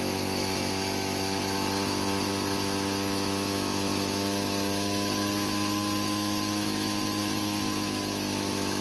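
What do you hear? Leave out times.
Weed Eater 609 string trimmer's two-stroke engine running at a fast, steady speed that rises slightly.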